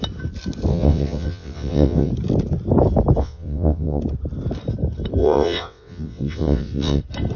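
Irregular knocking, clatter and scraping as a bullet-pocked aluminum block is handled and turned over on stony ground.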